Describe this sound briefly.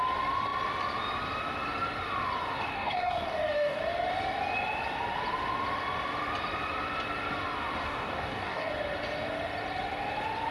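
An emergency-vehicle siren wailing.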